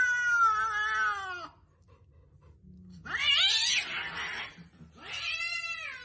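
Cats yowling at each other: three long, drawn-out yowls, each falling in pitch. The middle a half, about three and a half seconds in, is harsher, noisier and the loudest.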